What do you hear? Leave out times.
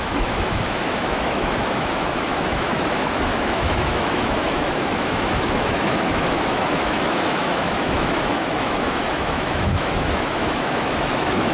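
Sea surf washing steadily over a rocky shore, with wind on the microphone giving a couple of brief low bumps.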